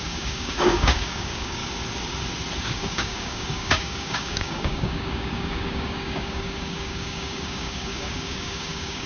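Steady airliner cabin ventilation hiss during boarding, with a loud thump about a second in and several sharp clicks and knocks a few seconds later as passengers handle the overhead bins. A steady hum sets in about halfway through.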